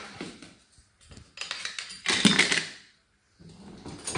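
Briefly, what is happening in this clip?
Plastic lid and dishes knocking and rattling as the lid is fitted into a dishwasher's lower rack beside the plates.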